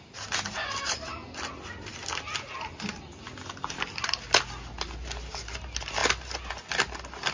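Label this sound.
paper bag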